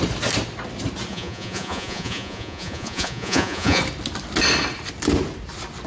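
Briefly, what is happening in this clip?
A cardboard box being handled, set down and pulled open: several sharp knocks and thuds with scraping cardboard rustles between them.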